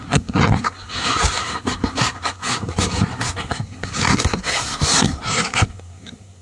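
Phone handling noise: the microphone rubbing and bumping against clothing and skin, giving a busy run of scrapes and knocks that stops about five and a half seconds in.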